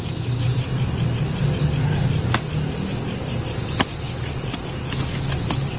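A steady low rumble, with night insects trilling at a high pitch throughout and a few sharp clicks in the second half.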